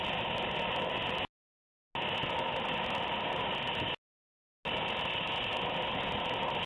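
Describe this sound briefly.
Steady mechanical running noise.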